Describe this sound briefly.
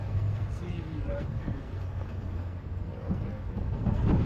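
Wind rumbling on the microphone over a steady low engine hum from a motorboat out on the waterway.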